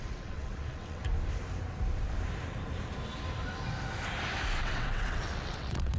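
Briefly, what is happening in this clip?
Jet airliner passing overhead.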